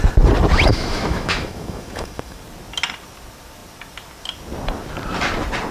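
A few light knocks and clicks of hand-worked metal parts at a lathe, strongest in the first second with a short rising squeak, then sparse faint ticks; no motor is running.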